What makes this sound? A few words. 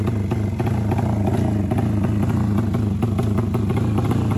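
motorcycle engine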